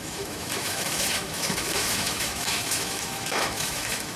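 Plastic bubble wrap crinkling as it is pulled and squeezed, with scattered small pops and crackles and one loud, sharp bubble pop about three and a half seconds in.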